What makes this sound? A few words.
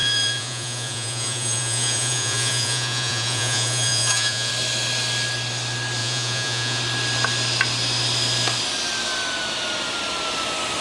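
table saw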